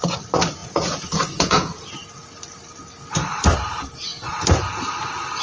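Plastic spatula scraping and clicking against a stone-coated wok as a chili spice paste fries in a little oil, with a faint sizzle underneath and two louder knocks of the spatula on the pan near the middle. The paste is being sautéed until it dries out.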